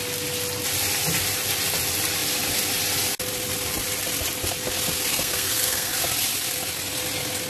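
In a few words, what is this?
frying food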